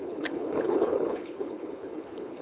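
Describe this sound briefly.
Choppy water lapping and gurgling against a small boat's or kayak's hull, with sharp little slaps and splashes now and then.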